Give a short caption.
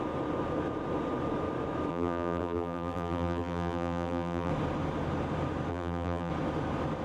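Steady drone of a harbour tug's diesel engines, heard from on board.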